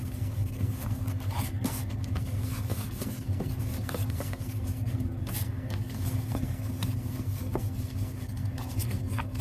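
Blending brush rubbed in short, irregular strokes across the edges of cardstock, a soft scratchy brushing with small ticks, over a steady low hum.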